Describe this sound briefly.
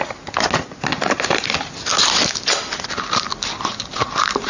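Paper banknotes being handled, folded and crumpled, making loud crunching, crinkling noises in three long bursts with short pauses between.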